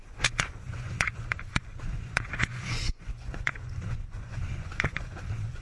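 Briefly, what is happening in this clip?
Windsurf board planing fast over chop: a steady low rumble of wind and rushing water on the body-mounted camera, broken by frequent sharp slaps and knocks as the hull bangs across the waves.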